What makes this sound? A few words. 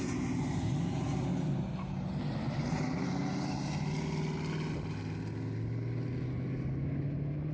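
car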